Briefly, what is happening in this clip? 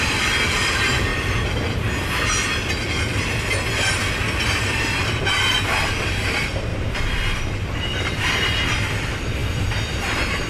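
Double-stack container train's freight cars rolling through a curve with a steady low rumble. Steel wheels squeal against the rail in thin, high tones, and there are occasional clacks over the track.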